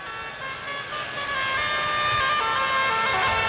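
Sustained instrumental chords with a reedy, organ-like tone: several notes held together, moving to new pitches a few times and growing slightly louder.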